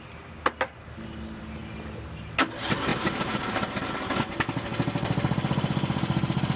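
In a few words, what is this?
lawn mower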